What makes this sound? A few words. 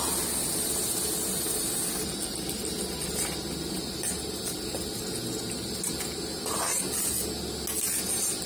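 frying pan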